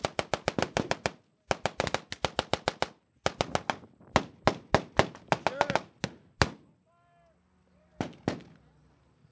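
Blank gunfire in rapid bursts of about eight to ten shots a second, from automatic weapons in a mock battle. Midway the firing pauses for a man's shout, then two more shots crack out.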